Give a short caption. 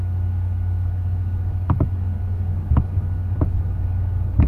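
Steady low hum picked up by a computer microphone, broken by five sharp clicks or knocks.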